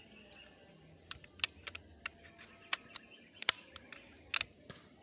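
A series of small, sharp, irregular clicks and taps, about ten over three and a half seconds, the loudest a little after the middle: handling noise from an air rifle being shifted and gripped while aiming at fish in the water.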